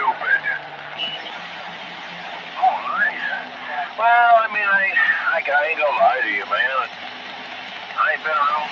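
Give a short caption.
CB radio voice traffic heard through a Ranger 2995 base station's speaker on channel 17 AM: stations talking in turn, with steady whistling tones beneath the voices.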